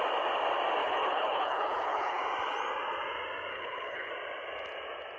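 Steady radio hiss from a home-built Si4735 shortwave receiver in upper-sideband mode on the 20-metre amateur band, heard through its speaker between single-sideband voice transmissions. The noise is muffled, with nothing above the receiver's narrow audio passband. It fades slowly, and faint whistles glide down in pitch through it.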